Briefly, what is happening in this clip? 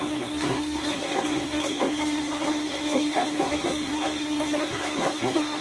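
Bosch Maxx 6 washing machine tumbling its wash load.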